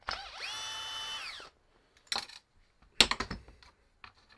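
Cordless screwdriver spinning a wheel nut on an RC crawler's hub in one short burst of about a second: the motor whine rises, holds, then winds down. A few sharp plastic clicks and knocks follow as the wheel is handled.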